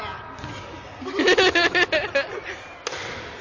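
A girl's epic burp, with bursts of laughter about a second in.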